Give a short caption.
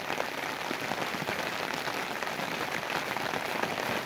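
Steady rain falling on a tarp and the wet forest ground, with single sharper drop hits now and then.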